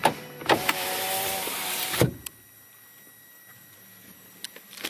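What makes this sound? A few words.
power window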